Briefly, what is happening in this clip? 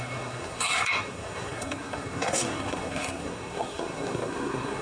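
Cutter pliers clicking and scraping against a rust-seized screw on an LPG stove burner as they grip and slip on its head: a few sharp metal clicks.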